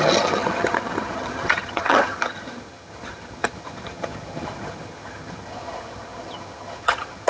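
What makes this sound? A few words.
skateboard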